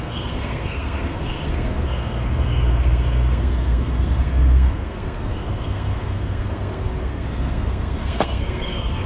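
Low traffic rumble from the elevated highway overhead, swelling for a few seconds and dropping off sharply about four and a half seconds in. A small bird chirps in short repeated notes early on and again near the end, and there is one sharp click shortly before the end.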